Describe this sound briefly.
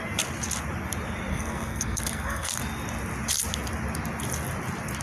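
Footsteps on dry leaf litter: irregular crackling and crunching over a low, steady outdoor background.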